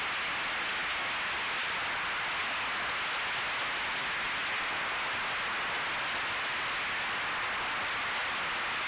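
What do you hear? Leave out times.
Steady loud rushing hiss of airflow and propellers picked up by the onboard camera of a radio-controlled OV-10A Bronco model gliding in on its landing approach.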